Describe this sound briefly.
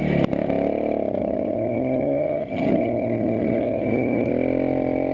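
Jawa 250 two-stroke single-cylinder motorcycle engine running under way, its revs rising and falling again and again as the throttle opens and closes.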